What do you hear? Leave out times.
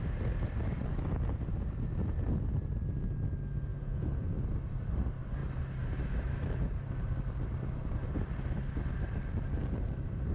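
Wind rushing over the action camera's microphone at about 65–75 km/h, over the steady running of a Yamaha MT-03's parallel-twin engine at cruise.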